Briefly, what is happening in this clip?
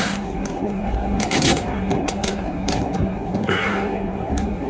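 Intermittent rustling, scraping and clicks of wires and plastic cable ties being handled.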